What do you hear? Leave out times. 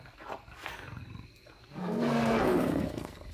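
Lions roaring during a territorial fight.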